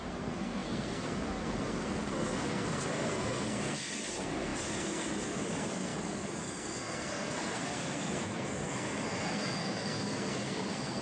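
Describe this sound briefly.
A V/Line passenger train running past close by, with steady wheel and rail noise.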